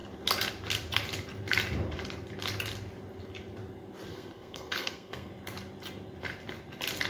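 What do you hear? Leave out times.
Close-up eating sounds: chewing and crunching a fried bite of biryani, mixed with fingers crinkling an aluminium foil food tray.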